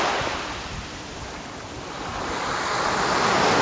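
Small waves washing up onto a sandy beach: a steady hiss of surf that fades in the middle and swells again toward the end as the next wave comes in.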